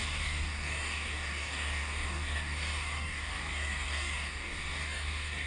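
River water rushing and splashing against the bow tubes of an inflatable raft as it runs through rough water: a steady wash of water noise with a constant low rumble underneath.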